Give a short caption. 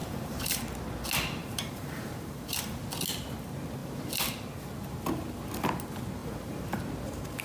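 A canary moving about its cage and nest: scattered sharp clicks and taps at irregular intervals.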